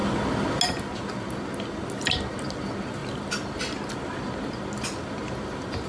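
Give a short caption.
Soft eating sounds of a person eating rice and ribs by hand: chewing and fingers working through food on a plate. A few sharp clicks come through.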